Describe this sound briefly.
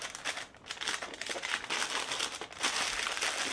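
Wax paper crinkling and rustling as hands fold and crease it around a small stack of cookies.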